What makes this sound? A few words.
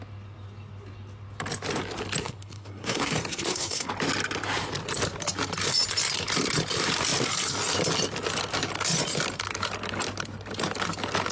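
metal fittings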